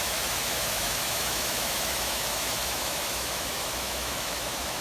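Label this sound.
fountain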